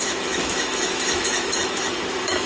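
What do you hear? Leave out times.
Steady hum of an electric hob under a pot.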